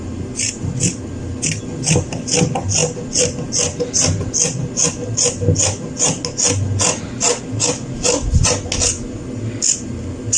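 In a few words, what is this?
scissors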